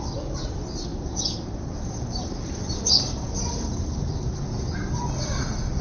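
Outdoor garden ambience with short, high bird chirps, one about one and a half seconds in and a louder one around three seconds, then a few faint calls.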